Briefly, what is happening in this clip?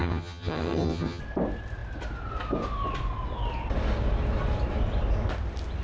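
Metal bar clamps knocking and clanking as they are handled on glued red cedar slats.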